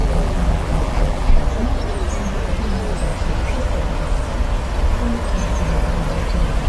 a man repairing a tractor in a barn and listing to a radio. muffled sounds of tools and parts being moved around. wind in trees nearby (roland r-04)